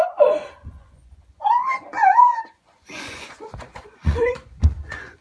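A woman's excited, wavering high-pitched squeals, two short cries in the first half, then rustling and a few heavy low thumps about half a second apart near the end.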